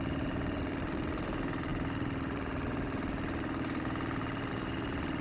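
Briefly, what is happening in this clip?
Boat engine running steadily at an even pitch while under way, with water rushing and splashing along the wooden hull.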